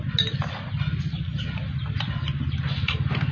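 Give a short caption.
Metal spoons clinking against dishes during a meal: a few sharp clinks.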